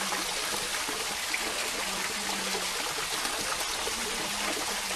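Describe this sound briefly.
Steady sound of running water, an even rushing trickle.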